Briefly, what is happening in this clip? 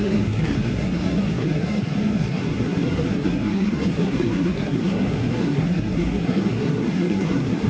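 Cabin noise of a Boeing 737-800 taxiing: its CFM56 engines at taxi power make a steady low rumble and hum inside the cabin.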